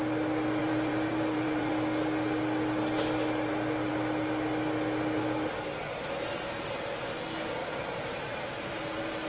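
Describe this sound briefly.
Handheld hair dryer blowing steadily on a section of long hair wrapped around a round brush.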